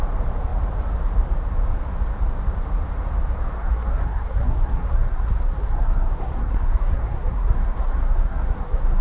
18:50 Berlin, Alt-Friedrichsfelde, Dreiecksee - train junction, pond ambience
Deutschland, 20 March 2022, ~20:00